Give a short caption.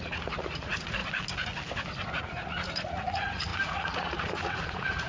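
Two pit bull–type dogs panting as they play.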